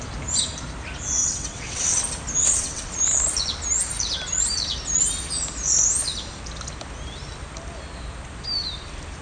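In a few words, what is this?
bird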